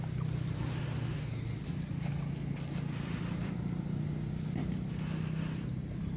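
Outdoor ambience of steady, high insect drone with a few short chirps over a low, steady hum. One sharp click comes about four and a half seconds in.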